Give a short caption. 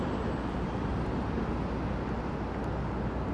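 Steady rumble of passenger trains running on the rails, with a faint high whine that wavers in pitch.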